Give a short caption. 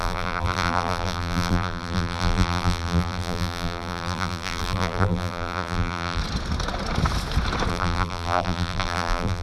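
Mountain bike descending a rough dirt trail at speed: a continuous rush of tyre noise over dirt and stones, wind on the microphone, and frequent sharp rattles and knocks from the bike over bumps.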